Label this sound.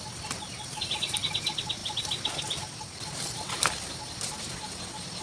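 insect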